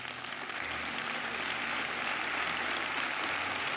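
Audience applauding, starting suddenly and building within about a second to steady clapping.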